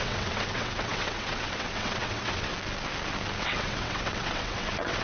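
Steady hiss and low hum of an old film soundtrack between lines of dialogue, with a couple of faint ticks near the end.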